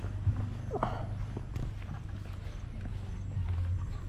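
Footsteps on a brick-paved path, a few faint knocks over a steady low rumble.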